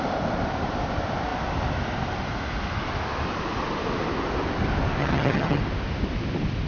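Low surf breaking and foam washing up a sandy beach, with wind rumbling on the microphone. The sound swells a little louder about five and a half seconds in.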